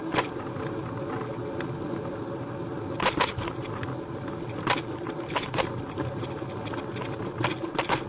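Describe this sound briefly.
Riding noise heard from a bike-mounted camera.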